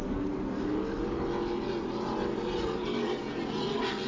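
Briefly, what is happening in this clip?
Racing powerboat engines droning steadily across the water, a low hum of several tones whose pitch wavers slightly.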